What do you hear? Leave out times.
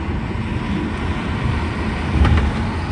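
A moving car's engine and tyre road noise heard from inside the cabin: a steady low rumble.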